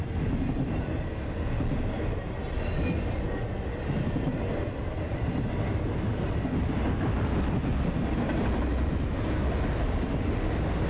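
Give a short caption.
Intermodal freight train's double-stack container cars and trailer cars rolling past, steel wheels on rail making a loud, steady rumble and clatter.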